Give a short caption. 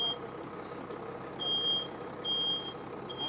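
Smoke alarm sounding in the burning room in its three-beep temporal pattern: three short high beeps.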